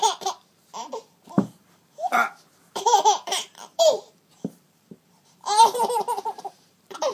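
Baby laughing in repeated bursts, each a run of quick chuckles, with short breaks between them.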